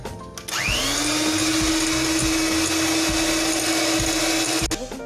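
Electric hand mixer starting about half a second in, its motor spinning up quickly to a steady whirr as the beaters whip eggs and caster sugar into batter, then switched off abruptly near the end.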